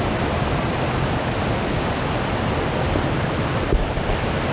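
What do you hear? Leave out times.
Shallow forest stream running over rocks: a steady rush of water.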